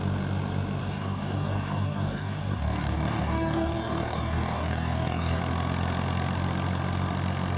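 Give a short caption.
Fiat 480 tractor's three-cylinder diesel engine running steadily under load, driving a wheat thresher, with the thresher's drum and fan whirring.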